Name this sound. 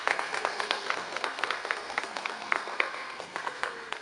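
applause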